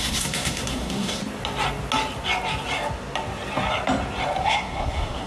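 A metal spoon stirring a thin soy and oyster sauce in a frying pan over low heat. It scrapes and knocks against the pan now and then, the sharpest tap about one and a half seconds in, over a light sizzle.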